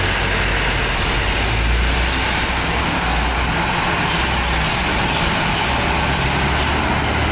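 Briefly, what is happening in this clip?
Diesel engine of a large coach bus pulling away and accelerating, its pitch rising and dropping as it goes through the gears.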